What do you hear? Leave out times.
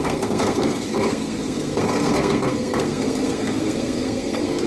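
Steady mechanical hum of a running motor, with scattered clicks and knocks.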